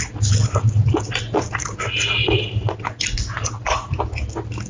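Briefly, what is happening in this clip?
A person chewing and biting a meal of chicken curry and rice close to the microphone.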